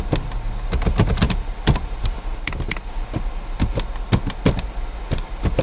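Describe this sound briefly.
Computer keyboard typing: key clicks in short, irregular runs as a password is typed in, over a steady low hum.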